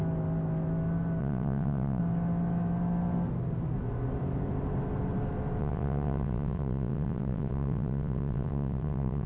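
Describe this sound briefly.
Toyota GR Yaris's turbocharged three-cylinder engine pulling hard under load, its pitch climbing slowly.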